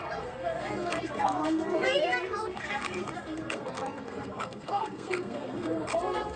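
Background chatter of several voices, with quick scattered clicks of a 2x2 speed cube being turned by hand.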